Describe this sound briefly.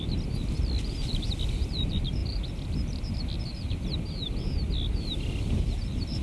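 Wind buffeting the microphone as a steady low rumble, with a small songbird singing a continuous run of short, quick high chirps over it.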